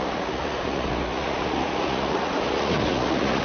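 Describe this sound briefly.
Waves washing against a jetty, with wind buffeting the microphone.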